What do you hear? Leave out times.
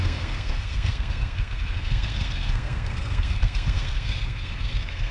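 Motorcycle riding along a road, heard from the bike: a steady low rumble of engine and wind on the microphone.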